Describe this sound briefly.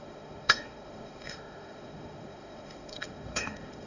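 A metal spoon stirring konjac spaghetti in a ceramic bowl of water to rinse it: a few light clinks of the spoon against the bowl.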